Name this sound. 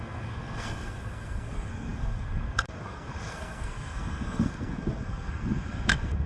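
wind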